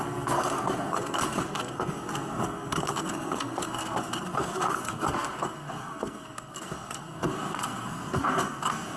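Gloved hands handling yellow pleated filter elements on a workbench, making irregular clicks and taps a few times a second, with a loud cluster of knocks near the end. A steady hum of factory machinery runs underneath.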